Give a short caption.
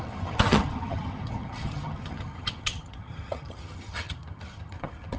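Milwaukee 3/8-inch cordless ratchet running ring gear bolts into a differential carrier, in two bursts.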